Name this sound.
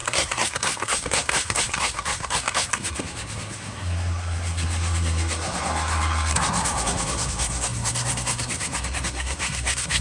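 scrubbing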